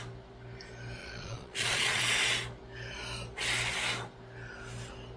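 A person blowing hard by mouth onto wet pour paint, long breathy puffs about every two seconds with shorter breaths drawn in between. The blowing pushes the paint outward into a flower-like bloom.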